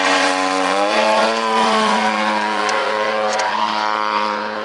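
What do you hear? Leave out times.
Radio-controlled aerobatic propeller plane flying overhead, its motor and propeller droning steadily with the pitch rising and falling as it manoeuvres.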